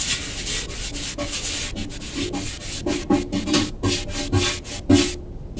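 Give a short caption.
A brush rubbing coating onto the inside of a metal motorcycle fuel tank in quick, irregular strokes, with a few short pauses.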